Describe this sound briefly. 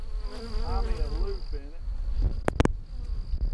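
Honeybees buzzing close to the microphone, their pitch wavering as they circle, over a steady high insect trill that breaks off briefly now and then.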